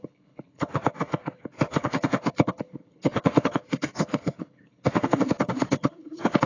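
Chinese cleaver chopping shallots on a wooden chopping board: quick runs of rapid knocks of the blade striking the wood, broken by several short pauses.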